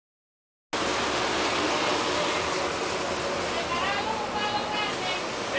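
Steady rushing noise aboard a sport-fishing boat, cutting in suddenly about half a second in after silence, with faint voices in the middle.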